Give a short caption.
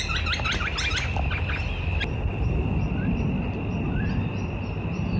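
Birds chirping.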